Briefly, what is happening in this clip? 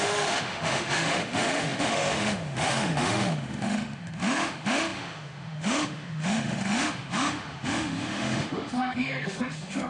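Mega mud truck engines at high revs running a dirt race course.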